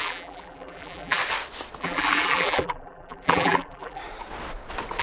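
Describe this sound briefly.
Irregular scraping and rasping strokes on wood, about five of them, some short and one longer.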